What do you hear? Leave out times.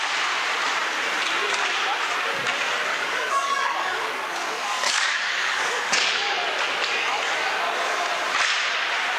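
Ice hockey play heard at rinkside.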